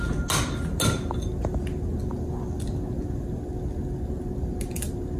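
An egg tapped three times against the rim of a bowl to crack it, sharp knocks about half a second apart, followed by a few faint clicks as the shell is pried open.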